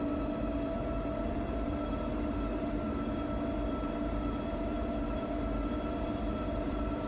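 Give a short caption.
Bizon combine harvester's engine running steadily as the machine drives along a road.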